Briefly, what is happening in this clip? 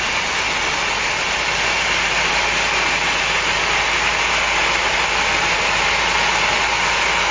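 Sawmill band saw running steadily as its vertical blade rips lengthwise through a large mahogany log, sawing off a slab.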